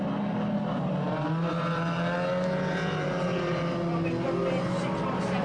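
Several banger race cars' engines running together on the track, their pitches rising and falling as the drivers rev and lift off.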